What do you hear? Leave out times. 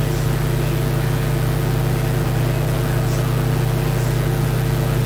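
A steady machine hum from bench equipment.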